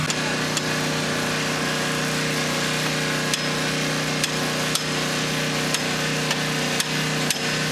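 Hammer blows on a wooden utility pole: two strikes at the start, then a run of sharp strikes about two a second from a few seconds in. Under them the bucket truck's engine hums steadily.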